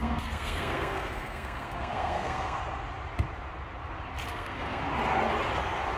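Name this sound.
car door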